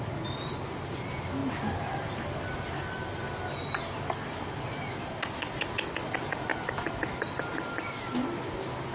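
Insects keeping up a steady high shrill, with a short rising chirp every few seconds. Past the middle comes a run of about fifteen sharp clicks, about six a second, fading away.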